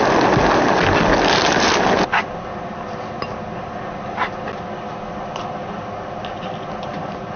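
Pot of ramyeon broth bubbling at a boil, a steady hiss that cuts off about two seconds in. After that it is quiet, with a low steady hum and a few light clicks and scrapes of a spoon on a plastic plate and food container.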